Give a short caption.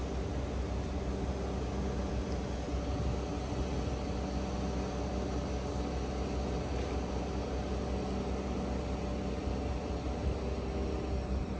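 Heavy mobile cranes' diesel engines running at a steady speed while hoisting a locomotive, a constant low hum.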